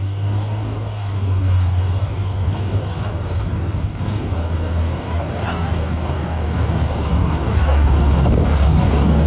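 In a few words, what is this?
motor grader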